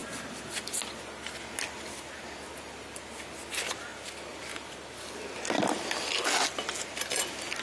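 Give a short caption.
Hoof rasp filing a horse's hoof during a barefoot trim.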